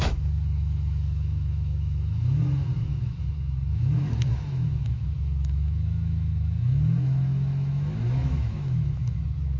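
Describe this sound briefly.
2001 Ferrari 550 Maranello's V12 engine idling.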